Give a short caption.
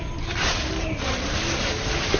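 Polythene bag crinkling and rustling as it is slit with a blade and stripped off an oyster mushroom bed whose substrate is fully colonised by mycelium.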